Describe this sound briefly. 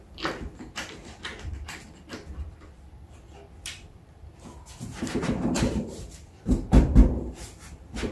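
Hands handling plywood jig parts and small metal hardware.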